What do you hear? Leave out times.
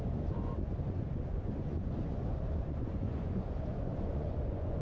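Steady low rumble of a moving car: road noise with wind buffeting the microphone.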